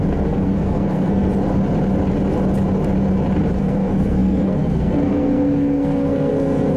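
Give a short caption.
SVARZ-MAZ-6235.00 trolleybus in motion, heard from inside: a steady rumble and hum from the running gear and body. Over it, the electric traction motor whines in stretches.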